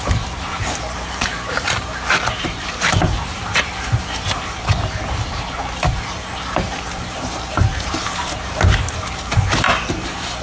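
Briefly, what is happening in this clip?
Chef's knife cutting through a beef rib roast and knocking on a wooden cutting board, with scattered knocks and rubbing as the steaks are handled.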